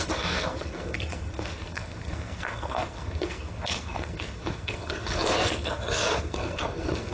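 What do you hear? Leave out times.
Close-up mouth sounds of a person chewing crunchy raw vegetables.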